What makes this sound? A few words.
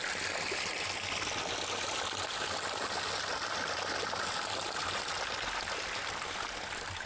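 stream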